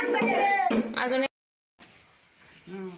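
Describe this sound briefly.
Children singing a bhajan together, with a few sharp percussive strikes.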